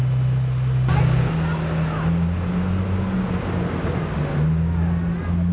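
Supercar engine running steadily at low revs, with a sudden louder stretch of engine and road noise about a second in that lasts some three seconds before the steady engine note returns.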